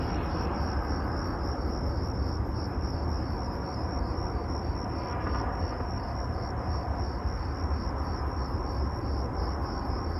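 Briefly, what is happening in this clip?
Crickets chirping at night: a steady, high, finely pulsing trill, over a low steady rumble.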